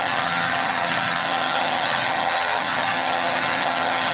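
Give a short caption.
Chainsaw cutting into small evergreen trees, its motor revving up and dropping back again and again.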